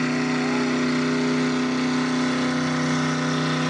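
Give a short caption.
Engine running at one steady speed: a loud, even drone with no revving.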